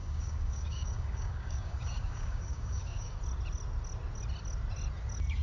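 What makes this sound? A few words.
cricket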